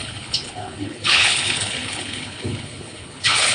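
Hot mustard oil sizzling as balls of lentil-and-potato fritter batter are dropped in one at a time. A fresh burst of sizzling comes about a second in and again near the end, each fading away.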